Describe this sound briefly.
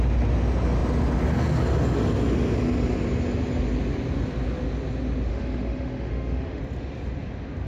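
Road traffic with articulated city buses driving past close by: a steady low engine drone and tyre noise that swells as each bus passes.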